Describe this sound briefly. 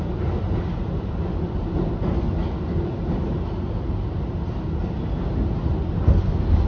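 An R62A New York City subway train running at speed, heard from on board: a steady rumble of wheels on the rails with a faint running tone.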